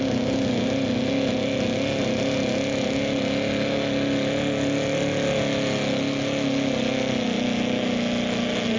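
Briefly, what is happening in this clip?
Diesel pickup trucks in a sled pull, each engine held at high, nearly steady revs under full load.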